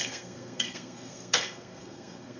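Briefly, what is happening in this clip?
A spatula scraping and clinking against a wok while prawns, scallops and chicken are stir-fried, over a steady sizzle as the little liquid in the wok fries off.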